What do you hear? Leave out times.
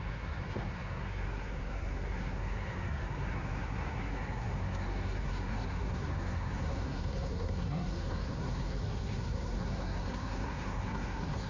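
Heavy diesel engine of earthmoving construction machinery running steadily.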